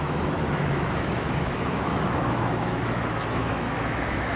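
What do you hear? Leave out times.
A motor engine running with a steady low hum, under a broad rushing noise.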